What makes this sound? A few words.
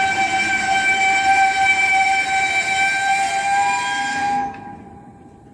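train wheels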